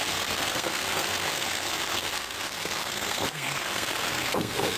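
Steady heavy rain falling on the water, with one short sharp sound about four and a half seconds in.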